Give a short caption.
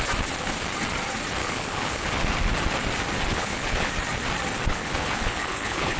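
Oxy-fuel cutting torch cutting a curved line through steel plate: a steady hiss of the gas jet with a dense crackle of sparks.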